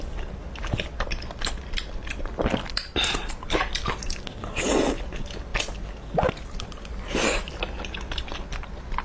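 A person chewing and biting food close to the microphone, with wet mouth clicks and smacks: eating braised pork belly with chili. A few louder, longer smacks come about halfway through and again near the end.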